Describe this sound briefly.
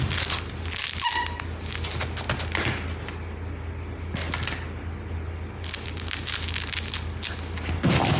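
A Maltese dog playing with plush toys on a padded mat and dog bed.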